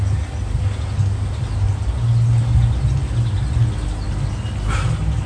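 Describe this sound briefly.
Steel clubbell swung side to side in a workout.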